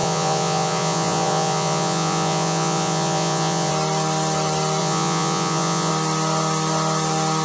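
Echo SRM-225 string trimmer's two-stroke engine idling steadily, a buzzing hum, shortly after a cold start.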